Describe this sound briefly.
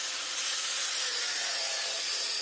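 Corded angle grinder switched on and cutting into metal. A steady motor whine with a harsh grinding hiss over it.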